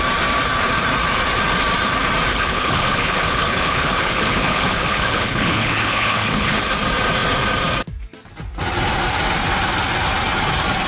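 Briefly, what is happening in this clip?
Motorcycle-sidecar tricycle running along a road.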